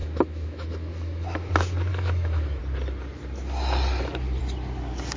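Steady low engine rumble of road traffic, with scattered clicks and a brief rustle of leaves about three and a half seconds in from someone walking through roadside shrubs.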